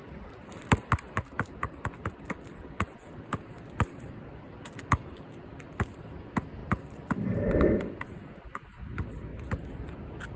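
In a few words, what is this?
basketball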